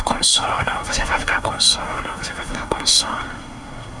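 A man whispering close to the microphone, with three sharp hissing sibilants spread across the few seconds.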